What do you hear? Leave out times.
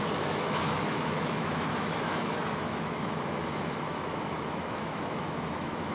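Class 165 diesel multiple unit running between stations, heard from inside the carriage.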